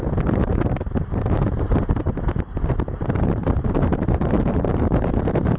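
Wind rushing past a moving car and buffeting the microphone, over steady road noise from the tyres.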